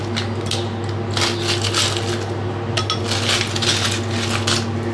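Ice cubes clinking against a glass blender jar as they are dropped in, in scattered irregular clicks.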